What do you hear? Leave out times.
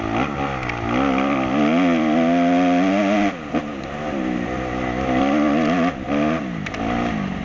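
Dirt bike engine ridden hard, its pitch climbing and falling again and again with throttle and gear changes.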